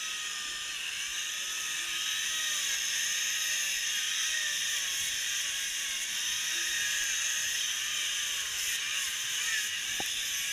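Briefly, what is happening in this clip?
Chainsaws cutting into blocks of ice, running steadily with their pitch rising and falling as they bite and ease off, over a high hiss.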